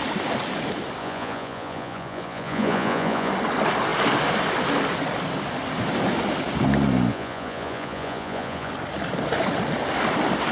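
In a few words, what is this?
sea waves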